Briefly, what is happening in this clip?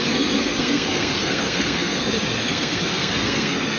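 N gauge model train running on the layout track: a steady whirring hiss of small wheels and motor.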